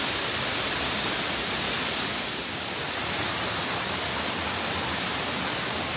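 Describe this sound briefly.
Nabegataki waterfall: a steady, loud rush of falling water.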